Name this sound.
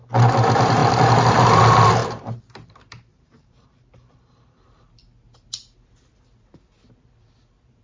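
sewing machine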